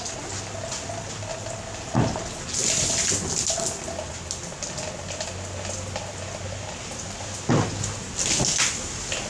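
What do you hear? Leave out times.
Rainwater pouring and splashing off the edge of a sagging fabric shade awning, with dripping throughout.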